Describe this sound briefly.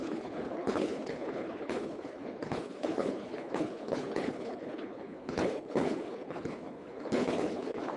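Aerial fireworks bursting in quick, irregular succession.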